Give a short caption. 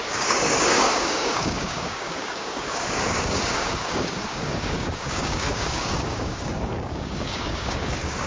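Wind buffeting the microphone over choppy water lapping against moored boats.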